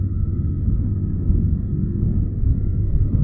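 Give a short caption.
Motoran 200 ATV's engine pulling away.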